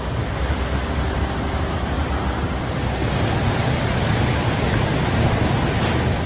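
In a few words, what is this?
stream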